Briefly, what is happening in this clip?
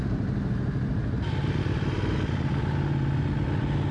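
Ducati sportbike engine running at low revs as the bike rolls slowly, heard from the rider's helmet, its pitch rising and falling slightly a couple of times.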